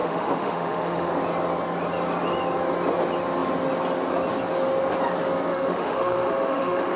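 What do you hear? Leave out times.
Chichibu Railway 1000 series (ex-JNR 101 series) electric train running at speed, heard from the driving cab: a steady rumble of wheels on rail with a motor and gear whine that slowly rises in pitch as it gathers speed.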